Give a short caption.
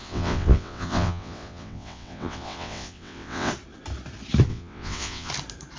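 Cardboard rifle box being opened and handled: the lid and flaps rubbing and knocking, with the plastic bag wrapping the rifle crinkling.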